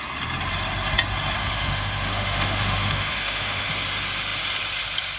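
Massey Ferguson 3710 tractor engine running under load as it pulls a disc harrow through dry soil, with a dense hiss of the discs cutting and throwing the earth over a low engine drone. The sound swells at the start and fades just after the end.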